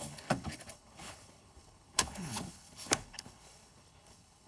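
A few separate sharp knocks on the pine boards of a post wrap, with a short creak just after the second, the boards being handled and bumped.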